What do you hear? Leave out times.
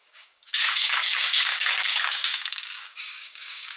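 Aerosol spray paint can spraying.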